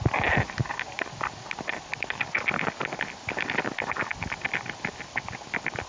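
Two hermit crabs fighting, heard underwater through a hydrophone: a rapid, irregular string of sharp clicks and taps, thickest about two and a half seconds in. This is the sound of a fight in which one crab may be trying to win the other's larger shell.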